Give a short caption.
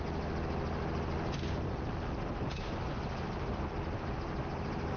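Gunshots fired from a hunting helicopter over its steady rotor and engine drone: a few shots early on.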